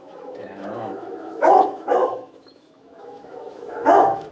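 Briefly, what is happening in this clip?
Dog barking in rapid runs of several sharp barks, with short pauses between the runs.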